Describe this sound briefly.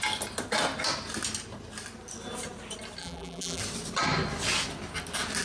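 Metal parts and hand tools clinking and clattering during motorcycle work.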